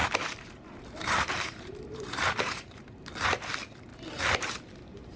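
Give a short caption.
Knife slicing through crisp lettuce onto a wooden cutting board.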